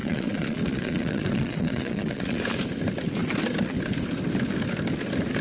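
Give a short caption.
Mountain bike riding fast down a dirt singletrack: continuous low rumble of wind and tyres, with frequent sharp clicks and knocks as the bike rattles over bumps.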